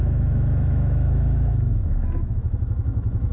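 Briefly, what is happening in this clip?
ATV engine running while plowing snow, its pitch rising and falling with the throttle, with scattered clatter.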